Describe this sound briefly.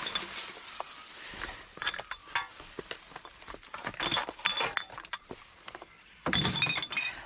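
Rubbish being rummaged through in a dumpster: a long run of clinks, knocks and rattles as glass and other hard containers are shifted and knock together, with a few louder clatters along the way.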